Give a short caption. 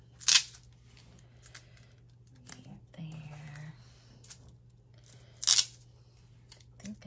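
Paper planner pages and a clear plastic sheet being handled on a desk.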